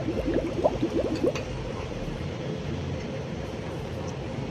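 Pot of water at a rolling boil as a whole chicken goes in: gurgling bubbles for the first second and a half, with a light tap about one and a half seconds in, then a steady boiling hiss.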